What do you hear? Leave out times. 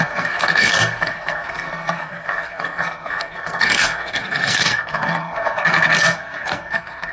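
Marbles rolling around clear plastic marble-run funnel bowls, a continuous rolling rattle broken by frequent sharp clicks as they hit one another and drop into the tubes.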